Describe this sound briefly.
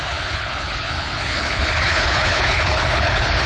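Jet engines of a Lufthansa Airbus A380-841, four Rolls-Royce Trent 970 turbofans, at takeoff thrust during the takeoff roll.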